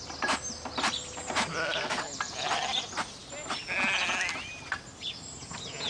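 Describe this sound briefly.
A mixed flock of sheep and goats bleating as it is herded, with scattered sharp clicks among the calls.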